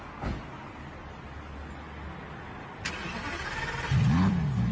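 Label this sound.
sports car engine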